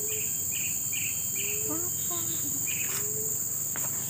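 Steady high-pitched chorus of insects, with a short chirp repeating about two or three times a second through the first half.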